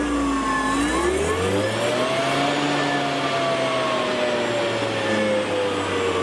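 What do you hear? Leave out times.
3.5 hp brushed DC motor on a home-built 200 V controller, whirring as it spins.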